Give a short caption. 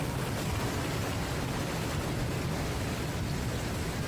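Ocean surf surging and foaming around granite rocks, a steady rushing wash of water.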